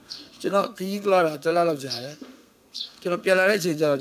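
A man talking in Burmese, in two phrases separated by a short pause.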